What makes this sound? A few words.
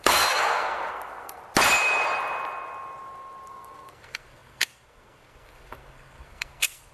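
pistol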